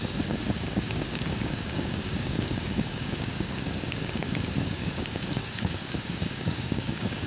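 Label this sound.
campfire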